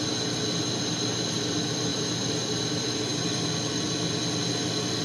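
Propane-oxygen lampworking torch burning steadily: an even rushing noise with a faint steady high tone under it.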